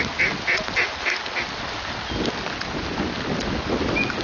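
A rapid run of short, evenly spaced duck calls, about three a second, that stops about one and a half seconds in, over a steady hiss, with a few sharp clicks and a faint short whistle near the end.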